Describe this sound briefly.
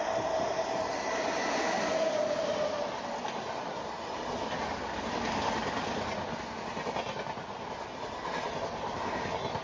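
Express train hauled by a WAP-7 electric locomotive passing at speed.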